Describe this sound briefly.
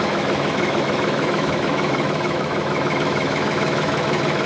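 A motor running steadily, a continuous mechanical drone with a fine knocking texture that holds an even pitch and level throughout.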